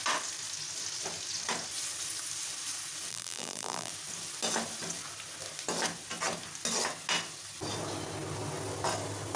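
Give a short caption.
Sliced onions sizzling in hot oil in a non-stick wok, frying down toward crisp golden beresta, with the scrapes and taps of a metal slotted spatula stirring them several times.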